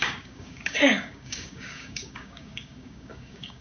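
Jellybeans being chewed close to the microphone: soft, wet, irregular clicks of chewing. About half a second in there is one brief hum from a chewer, falling in pitch.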